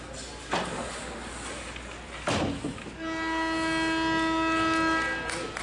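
A horn sounds one steady, loud blast lasting a little over two seconds, after two sharp thumps.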